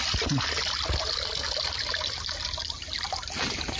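Shallow water trickling steadily, with small light splashes.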